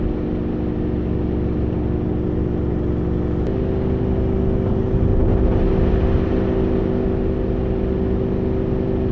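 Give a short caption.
Car engine hum and road noise heard from inside a moving car: a steady drone over a low rumble.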